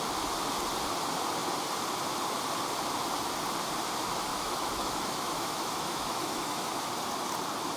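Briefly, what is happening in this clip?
A stream of water running with a steady rush.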